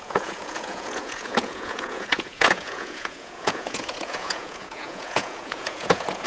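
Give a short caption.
Skateboard rolling on asphalt.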